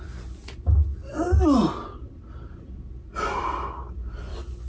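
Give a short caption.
A man breathing hard through dumbbell squats.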